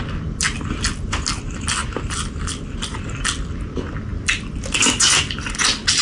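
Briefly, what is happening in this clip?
A person chewing and biting food close to the microphone.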